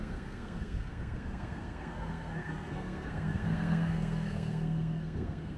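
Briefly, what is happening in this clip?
Street traffic.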